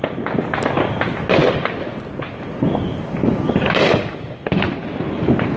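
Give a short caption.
Fireworks exploding.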